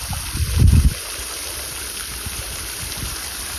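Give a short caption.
Steady hissing spray of a pond fountain jet splashing back onto the water. A few brief low thumps break in.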